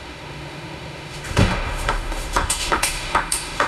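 Table tennis rally: the celluloid ball clicks sharply off rackets and the table. The first and loudest click comes about one and a half seconds in, followed by a quick run of clicks a few per second.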